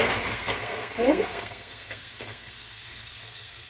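Potato chunks frying in oil in a skillet, sizzling as a metal spoon stirs them. The sizzle surges at the start and fades over a second or so to a low, steady hiss.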